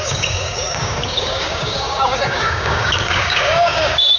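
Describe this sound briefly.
Basketball game sounds in a gymnasium.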